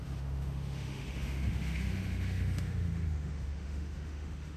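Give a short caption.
Vehicles passing on a wet street: a low rumble throughout.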